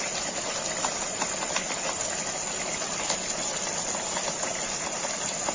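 Thick onion gravy simmering in a pan: faint, scattered bubbling pops over a steady background hiss.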